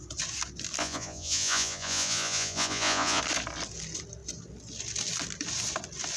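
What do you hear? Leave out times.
Dried sand-and-cement cakes broken and crumbled by hand in a plastic tub: dense crunching and crackling with sharp cracks as the pieces snap.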